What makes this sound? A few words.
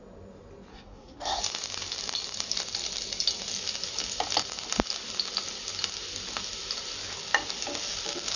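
frying garlic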